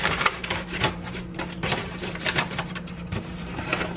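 Hands handling panettone dough and a paper panettone mold: an irregular run of quick rustling and rubbing strokes.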